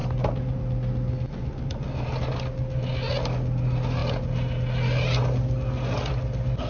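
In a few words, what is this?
RC car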